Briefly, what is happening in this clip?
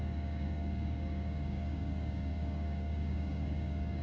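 Steady drone of a Boeing 737-700's CFM56-7B jet engines heard inside the passenger cabin, a deep hum with a layer of steady whining tones above it.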